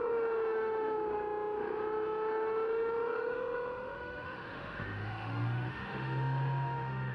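Electric motor and propeller of an E-flite Mystique 2.9M RES glider whining under power, heard from a camera on the airframe. The pitch sags slightly and then rises again about five seconds in, over the rush of wind past the plane.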